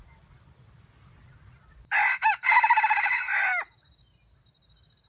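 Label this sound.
rooster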